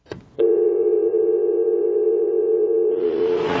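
A click on the phone line, then a steady telephone tone as the call goes dead after the caller hangs up. Near the end a rush of noise rises over it.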